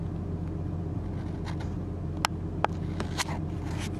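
Steady low drone of a vessel's engine, with a few short sharp clicks about halfway through.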